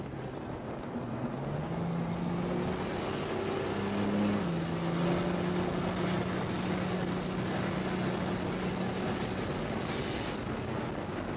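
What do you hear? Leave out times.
GMC Syclone's turbocharged 4.3-litre V6 under hard driving, heard from inside the cab: the engine note climbs and drops with gear shifts and lifts, over steady road and wind noise.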